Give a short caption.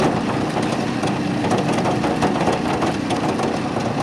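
Pasquali SB30 two-wheel walking tractor's engine running steadily as the machine drives along, heard close up, with frequent knocks and rattles from the machine over rough ground.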